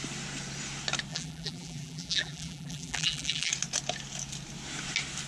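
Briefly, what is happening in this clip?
Scattered metallic clicks and clinks of tools and parts being handled while a machine part is refitted, over a steady low hum.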